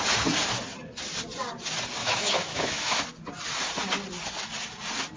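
Thin plastic carrier bags rustling as a hand rummages through groceries inside them, in short irregular bursts.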